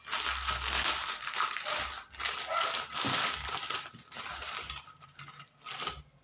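Plastic bubble wrap crinkling and crackling as it is pulled off and unwrapped by hand, stopping about six seconds in.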